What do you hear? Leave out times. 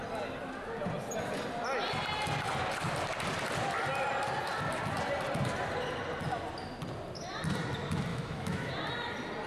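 A basketball bouncing on a hardwood gym floor, with repeated short thuds, amid the chatter of players and spectators in a sports hall.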